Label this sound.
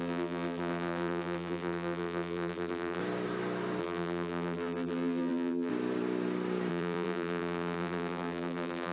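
motorcycle engine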